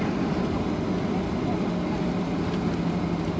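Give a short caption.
Cabin noise of a Boeing 737 rolling out on the runway after landing: a steady rumble of the engines and airflow that slowly falls away as the jet slows.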